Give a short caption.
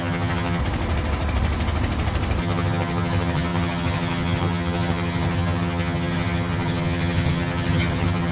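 Engines idling steadily on a river ferry carrying motorbikes, a continuous low engine sound.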